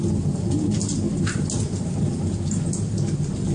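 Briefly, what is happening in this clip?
Wood fire crackling: scattered sharp pops and snaps over a steady low rumble.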